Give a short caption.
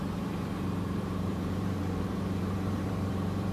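Cessna 150's four-cylinder Continental O-200 engine and propeller droning steadily in cruise, heard from inside the cockpit.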